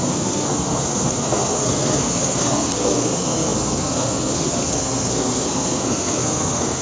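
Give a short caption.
Food sizzling on hot cast-iron plates.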